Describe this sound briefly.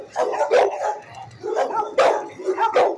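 Dogs barking over and over, in quick runs of barks with short gaps between them.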